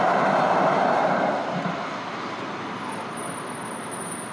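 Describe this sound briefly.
Road traffic hissing past on a wet road at a light-rail crossing.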